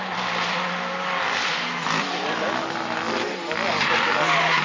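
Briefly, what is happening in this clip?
Rally cars passing one after another at racing speed: engines revved hard, pitch climbing and dropping sharply with each gear change over several separate passes, including Renault Clio rally cars.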